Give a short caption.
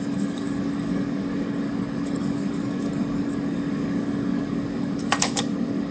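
Countertop air fryer running, its fan giving a steady low hum.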